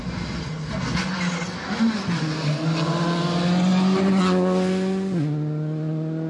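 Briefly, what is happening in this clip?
Rally car engines under hard acceleration on a tarmac stage, in three separate passes cut together. In each pass the engine note builds as the car approaches, climbing with the revs and stepping down at each upshift. Each pass ends with an abrupt cut to the next.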